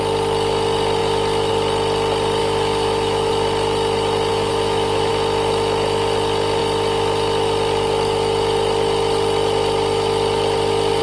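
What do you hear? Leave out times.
Einhell Pressito hybrid air compressor running steadily with an even hum as it inflates a latex balloon through its hose.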